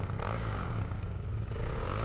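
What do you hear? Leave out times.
KTM Duke 390's single-cylinder engine held at high revs during a burnout, its rear tyre spinning and scrubbing on concrete.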